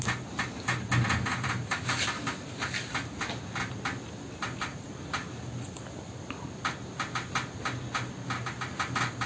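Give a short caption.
Glass panes of a sliding door or window rattling in their frame.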